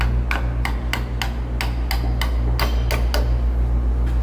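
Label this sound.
ratchet wrench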